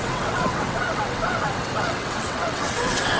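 Many short, repeated animal calls in the distance over a steady outdoor background, with a higher thin call about two and a half seconds in.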